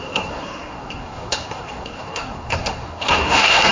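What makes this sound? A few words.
impact driver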